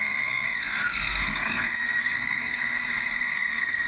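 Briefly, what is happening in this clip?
Motorcycle engine running while riding, its pitch rising and falling several times with throttle and gear changes.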